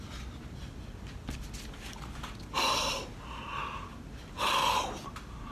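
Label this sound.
man's voice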